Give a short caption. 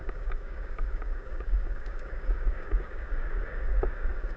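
Mountain bike ride on a bumpy dirt trail heard from a helmet camera: steady deep wind rumble on the microphone with tyre and trail noise, broken by frequent short knocks and rattles as the bike goes over bumps.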